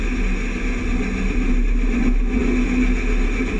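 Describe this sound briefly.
Steady rumble of a tractor-drawn grain cart rolling through a harvested field.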